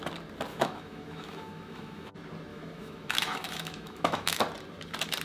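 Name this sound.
cookie packaging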